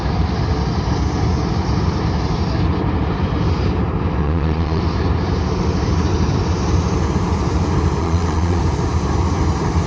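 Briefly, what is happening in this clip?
Freight train passing: a CSX diesel locomotive's engine runs with a steady low rumble over the rolling noise of wheels on rails.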